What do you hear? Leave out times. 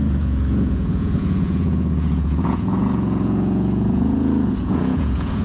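Can-Am Renegade ATVs' V-twin engines running close by, mostly at idle.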